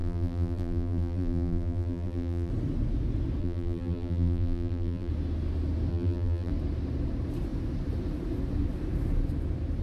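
Steady low rumble of a car in motion heard from inside the cabin, its tyres running on a rain-soaked road; a deeper drone grows stronger about halfway through.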